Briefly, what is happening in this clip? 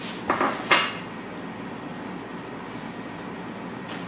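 Dishes and cutlery clattering at a meal table.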